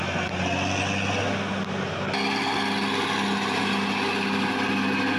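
Caterpillar D6R XL bulldozer's diesel engine running steadily under work. The sound turns abruptly brighter and hissier about two seconds in.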